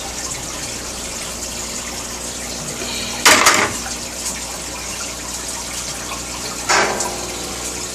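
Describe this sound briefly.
Aquarium water bubbling steadily from a rising stream of air bubbles, with a few sharp, loud knocks.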